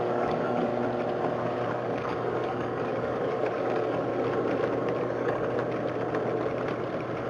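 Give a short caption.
S-scale model train with two S Helper switcher locomotives pulling gondolas along the track.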